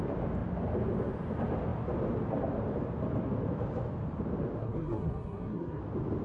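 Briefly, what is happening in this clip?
Low, steady rumble of traffic crossing the bridge deck overhead.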